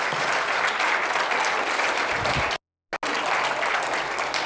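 Audience applauding, many hands clapping steadily at the end of a talk. The sound cuts out completely for a moment about three seconds in, then the clapping resumes.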